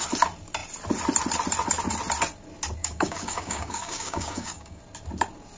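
Thick bajji batter being beaten in a steel bowl, first by hand and then with a wire whisk: rapid wet slapping and squelching strokes, with a short lull about two and a half seconds in and quieter strokes near the end before a sudden cut.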